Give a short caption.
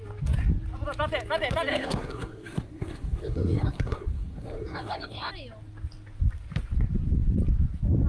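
Players shouting and calling to each other on a soccer pitch.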